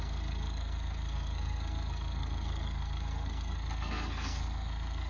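Engine of a telescopic boom forklift idling steadily, with a brief noisy hiss about three and a half seconds in.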